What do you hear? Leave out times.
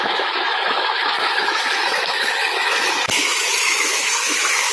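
Small stream running, a steady rush and gurgle of water, with a few faint knocks.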